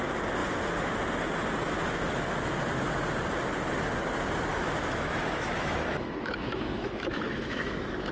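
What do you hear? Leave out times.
River water rushing steadily through a riffle.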